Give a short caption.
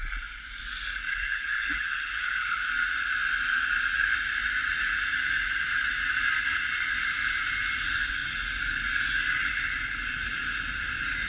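Zipline trolley pulleys running along the steel cable.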